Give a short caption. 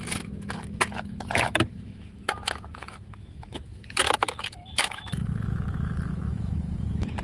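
Sharp clicks and knocks of plastic toy cars, a toy remote control and batteries being handled, over a steady low hum.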